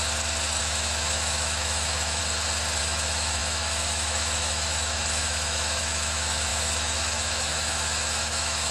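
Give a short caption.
Steady running hum of an 8mm film projector, a low drone with a constant whine and hiss above it.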